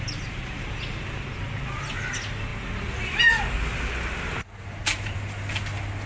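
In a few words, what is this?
kitten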